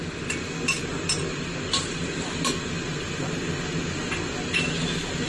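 Scattered light clicks and taps of kitchen utensils against cookware, about six at irregular times, over a low steady hum.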